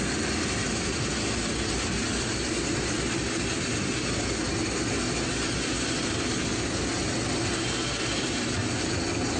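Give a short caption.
Fishing boat's engine running steadily under a continuous rushing noise.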